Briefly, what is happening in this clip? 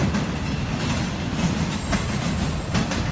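Norfolk Southern freight train of loaded flatcars and autorack cars rolling past at steady speed, steel wheels rumbling and clattering over the rail joints of a diamond crossing. Thin high wheel squeals come and go a few times.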